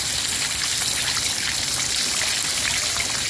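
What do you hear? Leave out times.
Whole ikan baung catfish deep-frying in a wok of hot oil: steady sizzling and crackling as the oil bubbles around the fish.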